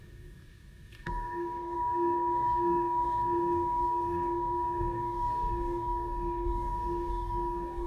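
Singing bowl struck once about a second in, then ringing on, a steady low tone with two fainter higher tones above it, fading only slightly.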